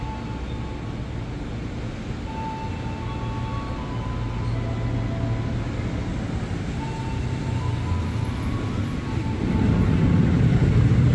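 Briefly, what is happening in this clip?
Ex-JR 205 series electric commuter train running along the platform, with a steady rumble of wheels and motors.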